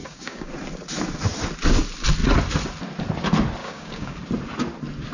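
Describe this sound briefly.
Hay being thrown down a hay chute from a wooden loft: rustling with irregular soft thuds and knocks.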